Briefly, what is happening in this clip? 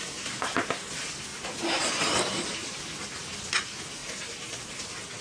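Sharp metal clicks and taps of small antique revolver parts being fitted together and handled.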